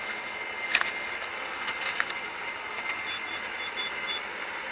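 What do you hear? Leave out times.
Cab noise of a Holmer Terra Variant 600 self-propelled slurry applicator at work: steady running noise of the machine.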